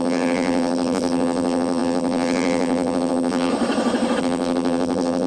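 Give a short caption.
A steady low hum with a fast, even pulse.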